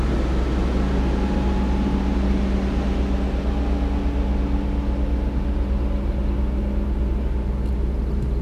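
Bass boat's electric trolling motor humming steadily over a constant low rumble.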